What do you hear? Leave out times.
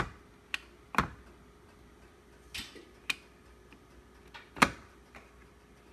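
Irregular sharp clicks and knocks of hard plastic and metal parts being handled: a blender's motor assembly being shifted on its plastic base.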